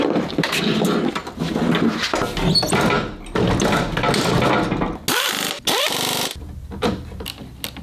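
Hand tools working on metal parts: irregular clinks, scrapes and knocks of wrenches and fasteners, quieter in the last two seconds.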